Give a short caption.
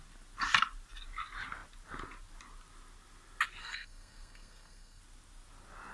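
Handling noise: scattered light clicks and rustles.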